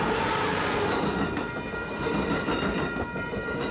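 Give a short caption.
Railroad crossing bell ringing steadily at a level crossing.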